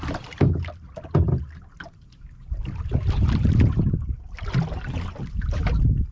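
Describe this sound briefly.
Wind rumbling on the microphone and water splashing against the hull of a small outrigger boat at sea. The noise comes and goes in gusts.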